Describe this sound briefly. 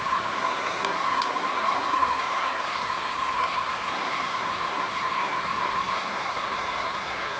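Honda NM4's 745 cc parallel-twin engine idling steadily, with a constant high-pitched whine running through it.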